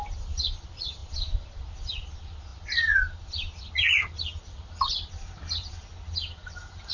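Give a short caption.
Birds chirping.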